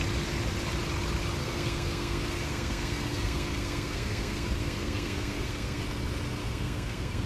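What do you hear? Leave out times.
Steady rushing noise with uneven low rumbling of wind buffeting the microphone, and a faint steady hum underneath.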